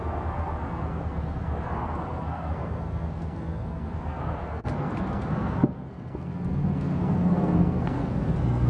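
2020 Corvette C8's 6.2-litre V8 idling with a steady low note. The sound cuts abruptly twice, about four and a half and five and a half seconds in, and is a little louder over the last few seconds.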